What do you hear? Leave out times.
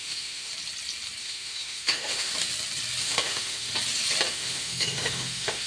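Food deep-frying in a wok of hot oil, sizzling steadily as it is stirred.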